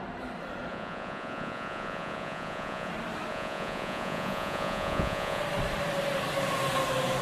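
Sapporo Toho Line rubber-tyred subway train pulling into the station, growing steadily louder as it comes alongside. Its motors whine in several tones that slide slowly down in pitch as it slows to a stop, over a hiss that swells as the cars pass.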